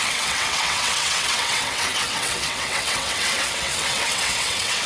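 Battery-powered Plarail toy trains running on plastic track: a steady small-motor and gearbox whir, with light clicks of the wheels over the track joints in the first few seconds.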